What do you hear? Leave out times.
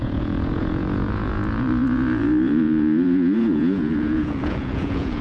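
Motocross bike engine revving up hard and dropping back in about four surges as the rider accelerates down the straights and shuts off for the corners.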